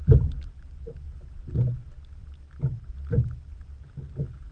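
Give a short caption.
Water slapping against the hull of a small boat on choppy water: irregular low knocks and slaps over a steady low rumble.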